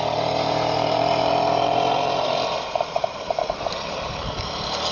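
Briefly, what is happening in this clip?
An engine running steadily.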